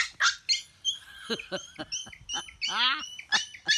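Puppies yipping and squealing in quick, high-pitched bursts while play-fighting, with one longer wavering squeal about three seconds in.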